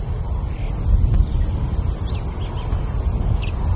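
Insect chorus: a steady high-pitched buzz with a higher pulsing chirp repeating about twice a second, over a low rumble.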